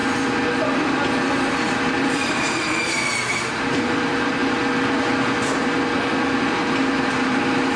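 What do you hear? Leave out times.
Meat band saw running steadily.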